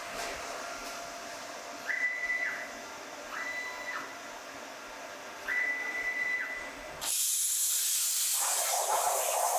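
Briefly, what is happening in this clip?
Razorcut 45 plasma cutter with its X45 torch cutting half-inch steel plate at 45 A.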